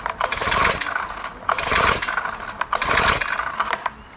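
Recoil starter of a Honda GX35 four-stroke engine on a lawn edger being pulled about four times, roughly one pull every second, each pull a whirring rush with clicks. The engine does not fire between pulls; its original Walbro carburettor needed a rebuild.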